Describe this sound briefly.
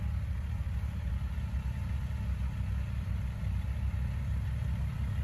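Heavy diesel engines of a CAT loader running a LaRue snow blower and of the dump truck it is loading, running steadily and loud, with most of the sound low-pitched.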